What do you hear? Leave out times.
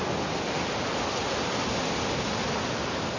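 Ocean surf.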